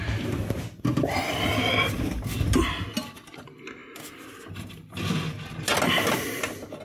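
Metal clinks and scraping as an Ethernet cable's plug is worked against a PC case's metal expansion-slot bars and the network card's bracket, trying to seat it in the card's port. A sharp click at the start, a clatter of handling about a second in, and more scraping about five and a half seconds in.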